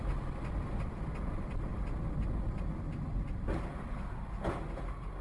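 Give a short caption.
Steady rumble of road and engine noise inside a moving car.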